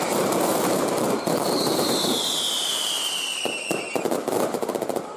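Fireworks display: dense crackling from glittering crackle stars, with a whistle falling steadily in pitch over about two and a half seconds. A string of sharp cracks follows near the end as the crackling dies down.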